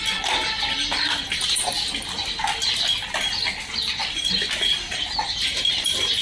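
Several dogs moving about on a tiled floor: scattered light clicks and taps of claws and paws on the tiles, with no barking.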